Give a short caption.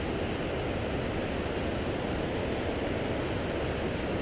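River water pouring over a low spillway dam: a steady, unbroken rushing of falling water.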